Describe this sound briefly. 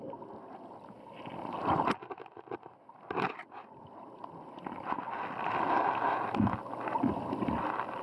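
Muffled sloshing and gurgling of shallow seawater heard through an underwater camera, swelling and fading, with scattered sharp clicks and knocks.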